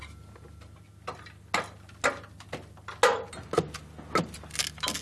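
A hand pick chipping opal out of a sandstone mine wall: a run of sharp strikes, about two a second, starting about a second in, each with a glassy clink like breaking glass. A steady low hum runs underneath.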